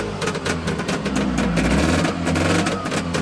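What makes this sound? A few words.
car engine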